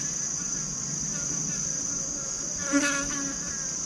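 Steady high-pitched chorus of insects such as crickets, a continuous shrill trill, with a brief faint pitched call about three seconds in.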